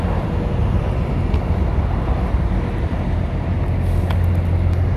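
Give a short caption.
Steady low rumble of road traffic and vehicle engines.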